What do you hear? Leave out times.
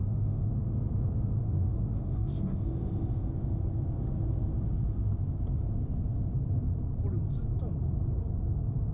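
Steady engine and road rumble inside the cabin of a Fiat 500 1.2 cruising on an expressway.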